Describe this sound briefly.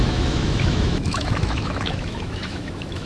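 Kayak paddling: water dripping and lightly splashing off the paddle blades in many small, quick drips.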